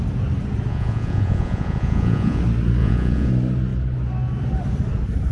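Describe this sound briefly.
Street traffic: car and motorcycle engines running and passing close by, with a vehicle horn tooting.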